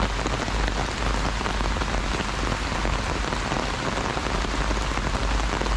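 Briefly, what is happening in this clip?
Heavy rain drumming steadily on an umbrella overhead, a dense, even patter, with a low rumble underneath.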